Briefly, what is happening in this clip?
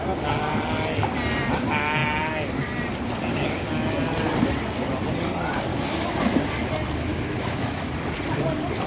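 Water splashing and churning as a child kicks on her back through a swimming pool, with scattered high, wavering voices in the background.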